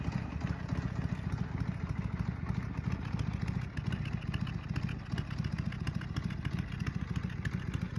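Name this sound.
motorcycle engine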